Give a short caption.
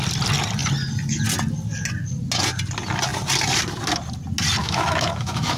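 Peanuts in their shells being washed by hand in a metal pot of water, with water sloshing and pouring and the shells rattling against the metal as they are tipped into a colander.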